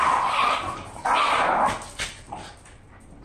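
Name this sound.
dog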